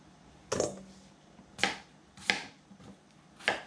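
Kitchen knife chopping red-skin potatoes into bite-sized pieces on a cutting board: four sharp knocks of the blade striking the board, unevenly spaced about a second apart.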